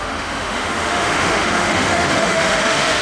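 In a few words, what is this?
train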